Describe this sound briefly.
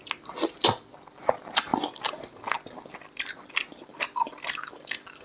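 A person chewing and smacking their lips on a meal of chicken curry, puri and biryani eaten by hand.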